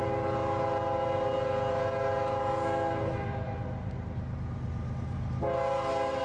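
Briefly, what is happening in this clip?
Diesel locomotive air horn of a GE ES44AC-led empty coal train sounding the grade-crossing signal: two long blasts, one short, one long, over the diesel engines working as the train picks up speed.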